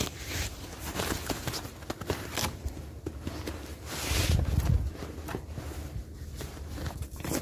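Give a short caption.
Footsteps crunching in snow and dry leaf litter as a person clambers in over low branches, with rustling of clothing and twigs. The steps come irregularly.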